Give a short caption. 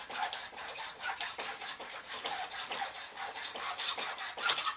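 Hand saw, likely the hacksaw, cutting through a wooden fence board in quick back-and-forth strokes.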